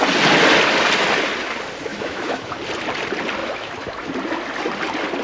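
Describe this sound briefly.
Bow wave of the sailing ship STS Malcolm Miller under sail in a light wind, heard from the lee quarter.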